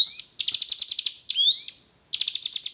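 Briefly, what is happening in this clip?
Ciblek gunung calling in loud, fast rattling bursts of high notes, some phrases ending in quick rising whistles. The bursts come in groups of two to four with short pauses between them. This is a lure call, used to prompt a reluctant ciblek gunung to sing.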